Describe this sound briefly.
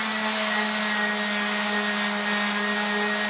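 Corded electric hand sander running steadily while sanding a wooden lathe bed extension flush, a constant motor drone at one pitch.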